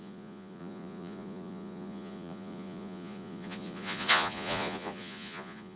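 A page of a spiral-bound paper booklet is turned: a short rustle and flap of paper about three and a half seconds in, lasting under two seconds. Under it runs a steady low hum.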